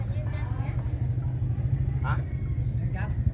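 A small engine idling: a steady, low drone with a fast, even pulse. Faint voices talk over it.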